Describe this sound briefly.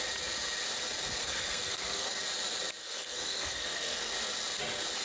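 Steady steam hissing from the standing six-coupled tank steam locomotive No. 28 'Badenia', broken by several brief dropouts after which the sound fades back in.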